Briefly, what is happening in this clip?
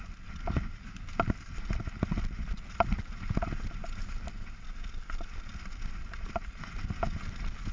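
Downhill mountain bike ridden fast over a rough dirt track, heard from a chest-mounted camera: a steady low wind rumble on the microphone with frequent knocks and rattles as the bike hits bumps.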